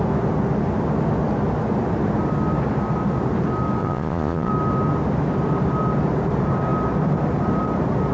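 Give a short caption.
Steady low diesel drone of a small cargo ship under way.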